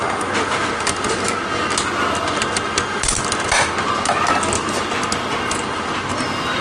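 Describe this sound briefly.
Small metal clicks and taps of Yagi antenna parts being handled as screws are turned to fix a side dipole onto its bracket.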